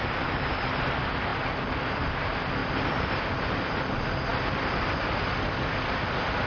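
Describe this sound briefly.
Loud, steady wind rush over a riding Yamaha Fazer motorcycle, with the bike's engine running underneath at an even cruise. The engine note climbs slightly.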